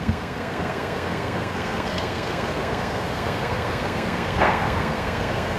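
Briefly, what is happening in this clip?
A golf club striking a chipped shot with a single sharp click, a duffed chip, over steady wind noise.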